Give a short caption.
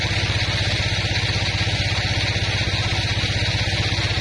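Band sawmill running steadily while its vertical blade cuts lengthwise through a teak log: an even, unbroken machine drone with a fast low pulse and a hiss above it.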